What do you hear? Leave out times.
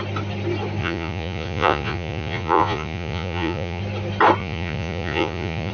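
Hoover front-loading washing machine tumbling a wash load in sudsy water: irregular short clacks and knocks as the load drops against the drum, over a steady low hum.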